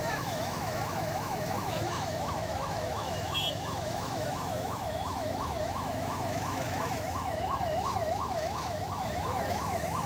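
Ambulance siren in a fast yelp, its pitch rising and falling about three times a second without a break.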